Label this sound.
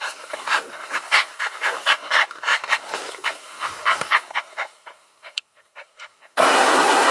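dog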